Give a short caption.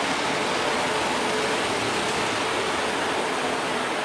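A DB class 143 electric locomotive and its double-deck coaches passing close by, with a steady rumble of wheels on rail.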